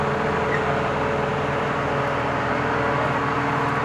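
Tractor-drawn air blast orchard sprayer running steadily while spraying: the rush of its fan with a steady hum from the machinery underneath.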